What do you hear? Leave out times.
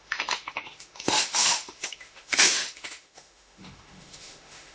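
A paper sticker packet being torn open and crinkled by hand: a run of irregular rustles and rips.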